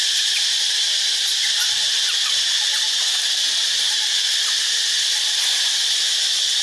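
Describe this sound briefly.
Steady, high-pitched chorus of insects that does not let up, with a few faint ticks over it.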